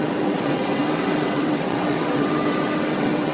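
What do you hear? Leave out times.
HSD 9 kW air-cooled spindle of a CNC wood router running with a steady high hum while routing a wood sheet, over a constant hiss of cutting and air.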